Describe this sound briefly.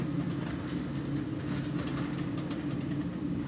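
Steady low drone of the fire engine's diesel idling in the bay while the motorized overhead bay door lowers and closes.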